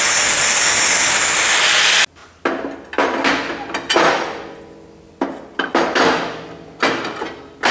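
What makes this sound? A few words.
angle grinder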